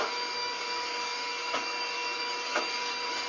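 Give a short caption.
A steady electrical whine made of several high tones over a faint hiss, with scattered faint clicks. It starts and stops abruptly.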